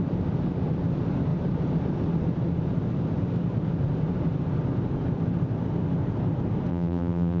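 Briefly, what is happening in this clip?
Cabin noise of an Opel Insignia OPC at very high Autobahn speed: a steady rush of wind and tyres, with the engine's drone heard through the body.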